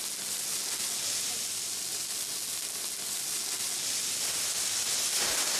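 Beef steak sizzling on a teppanyaki griddle, a steady hiss. About five seconds in, the steak is flambéed and flames flare up from it with a louder rush.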